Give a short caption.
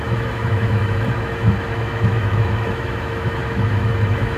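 Voron 3D printer running mid-print: a steady fan hum with a constant tone, over an uneven low whirring that swells and dips as the print head moves.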